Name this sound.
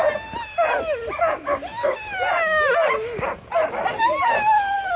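dog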